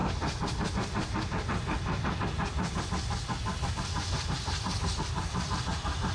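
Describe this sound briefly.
Steam locomotive working a train past, its chuffing exhaust beats coming in a quick, steady rhythm.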